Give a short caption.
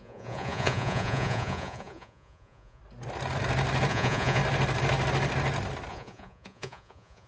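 Electric sewing machine stitching in two runs.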